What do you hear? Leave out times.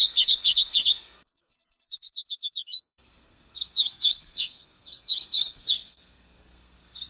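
A warbler singing.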